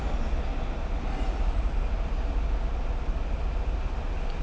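Passenger train running through the station and moving away, a steady rumble of wheels on the rails. The sound cuts off suddenly near the end.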